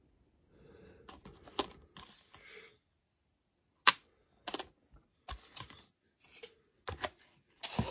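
Scattered small clicks and taps of tools and small parts being handled on a hobby workbench, with one sharp click about three and a half seconds in and a busier run of clicking and rustling near the end.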